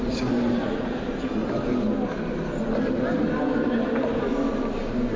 cologne, museum ludwig, media works - cologne, museum ludwig, kutlug Ataman - media installation
media works at the contemporary art museum ludwig in cologne